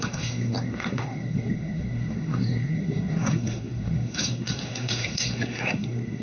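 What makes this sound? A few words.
laptop keyboard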